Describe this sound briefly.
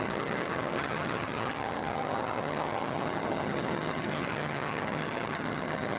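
Ice hockey rink noise during a youth game: a steady, loud wash of arena noise with short scattered voice-like calls.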